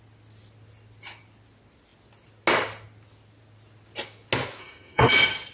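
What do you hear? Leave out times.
A few separate clinks and knocks of kitchenware: a utensil or measuring cup tapped against glass bowls and the counter.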